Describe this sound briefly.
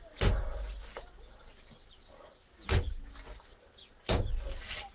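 A metal box grater rasping in a quick run of strokes.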